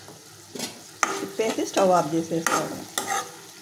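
Spatula stirring thick ridge gourd and egg curry in an aluminium kadai over a light sizzle, starting about a second in, with scraping squeaks and several sharp knocks of the spatula against the pan.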